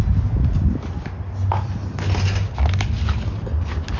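Footsteps on an entrance mat with the rumble and knocks of a handheld camera being carried, and one sharp click about one and a half seconds in.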